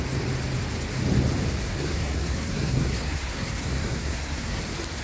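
Thunderstorm: steady rain hiss with a continuous low rumble underneath, swelling slightly for a couple of seconds, and no sharp crack.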